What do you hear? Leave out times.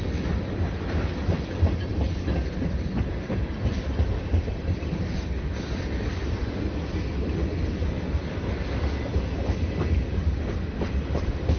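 CN freight train rolling past.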